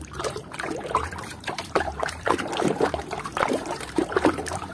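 Water trickling and splashing in an uneven patter, as a muddy toy animal is rinsed clean.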